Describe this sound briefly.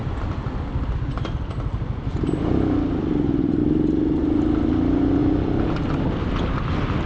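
A motor vehicle driving, with steady engine and road rumble.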